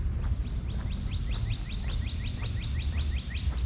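A songbird singing a rapid run of short rising whistled notes, about six a second, starting just under a second in and stopping shortly before the end.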